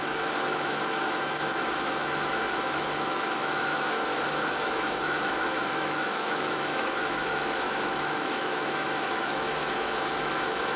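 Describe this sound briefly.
Film projector running with a steady mechanical whir and a low, regular pulse beneath it.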